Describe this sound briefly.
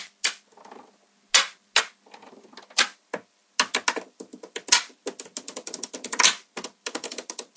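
Small neodymium magnetic balls clicking sharply as they snap onto each other, one at a time, with stretches of balls rattling and sliding against one another.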